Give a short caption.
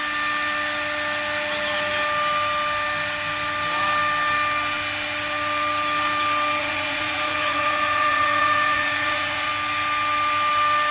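Three-spindle wood CNC router with air-cylinder spindles, a spindle running with a steady high whine as it cuts a wooden board, over a hiss of cutting noise.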